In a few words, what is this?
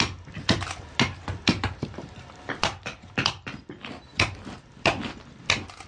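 adze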